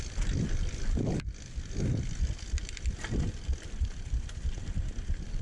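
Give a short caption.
Mountain bike riding down a rough dirt forest singletrack: a steady rumble of the tyres on the trail with frequent knocks and rattles as it runs over bumps.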